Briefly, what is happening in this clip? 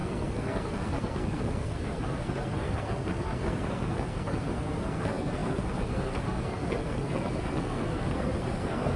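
Harley-Davidson Sportster 883's air-cooled V-twin running steadily on the move, heard with wind noise on a helmet-mounted microphone.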